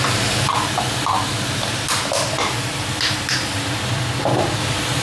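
Chicken pieces and diced peppers frying in a hot pan: a steady sizzle with scattered crackles and pops, over the steady hum of the cooker hood fan.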